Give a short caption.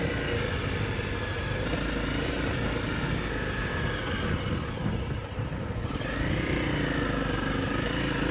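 Honda CRF250L's single-cylinder four-stroke engine under way on a dirt track, its revs rising and falling as the rider works the throttle and gears, with wind noise.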